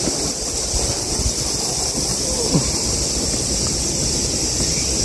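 Steady high-pitched chorus of insects, such as crickets, over a low irregular rumble, with one short click near the end.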